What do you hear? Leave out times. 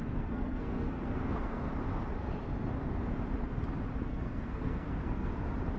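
Yamaha Ténéré 700's parallel-twin engine running while it is ridden through slow traffic, the engine note rising and falling a little, with wind and road noise.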